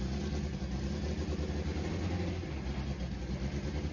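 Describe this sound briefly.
Engine of a 4x4 drag-racing VW Gol running at idle in a steady, loud beat.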